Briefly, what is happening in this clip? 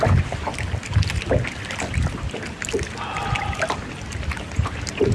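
Small waves lapping and slapping against a bass boat's hull in irregular low thumps, with scattered small clicks and knocks.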